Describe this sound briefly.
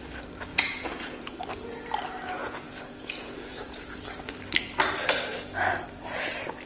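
Close-miked chewing and biting of two people eating chicken and innards with their hands, full of short sharp mouth clicks and smacks, over a steady low hum.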